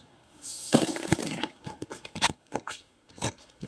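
Handling noise close to the microphone: a loud rustle about a second in, then a run of irregular sharp crackling clicks as fabric and small objects are handled at the chest.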